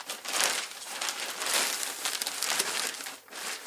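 Large, thick plastic packing bag crinkling and rustling in continuous surges as it is opened and pulled down off closed-cell foam packing.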